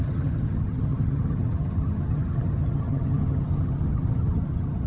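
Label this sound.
car interior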